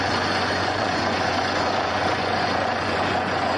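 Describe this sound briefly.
Borewell drilling rig at work, drilling into the ground.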